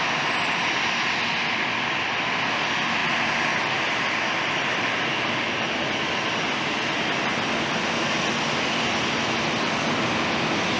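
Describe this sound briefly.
Twin-turboprop Bombardier Dash 8 running its engines at takeoff power during its takeoff roll: a steady, loud drone of engine and propeller noise with a faint whine.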